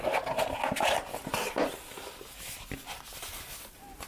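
Handling sounds of a bicycle power meter spider and its cardboard box and foam wrap: a few light knocks and rustles in the first two seconds, then quiet.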